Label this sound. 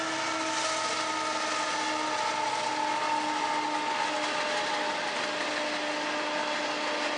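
freight train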